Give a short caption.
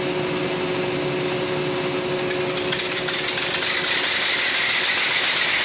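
Perkins 4006 750 kVA diesel generator engine running steadily and loudly.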